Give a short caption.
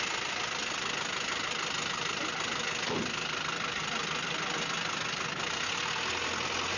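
A car's engine running under a steady hiss of traffic.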